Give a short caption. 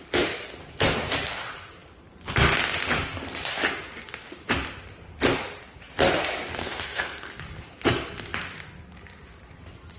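Hands squeezing, folding and pressing a large mass of glossy slime mixed with foam beads.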